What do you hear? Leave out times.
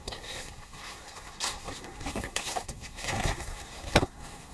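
Sheets of cardstock and patterned paper being handled and slid against each other: soft rustles and light taps.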